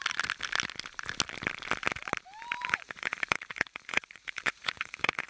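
Waterfall spray pelting the camera at close range: a dense, irregular crackling patter of water drops over the rush of falling water.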